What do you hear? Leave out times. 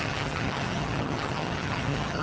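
Passenger train running across a steel truss railway bridge: a steady rumble of the carriage with wheels clattering over the rail joints, heard from an open carriage door.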